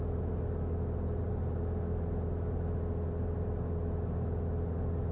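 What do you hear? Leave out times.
Grumman American AA-5 light aircraft's piston engine and propeller running at steady power, heard inside the cockpit: a constant low drone with a steady higher tone over it.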